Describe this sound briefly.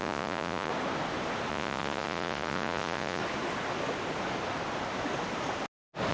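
Waterfall pouring close by: a loud, steady rush of falling water.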